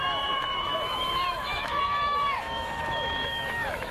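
A crowd of spectators shouting and cheering, many voices overlapping, some held long calls among them.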